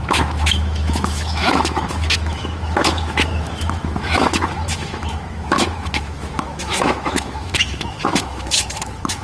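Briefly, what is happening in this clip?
Tennis rally on a hard court: sharp pops of the ball coming off racket strings.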